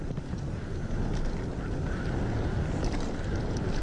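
Mountain bike riding down a dirt forest trail: steady low wind buffeting on the microphone over tyre rumble, with a few light clicks from the bike.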